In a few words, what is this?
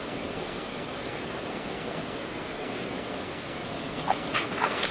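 stream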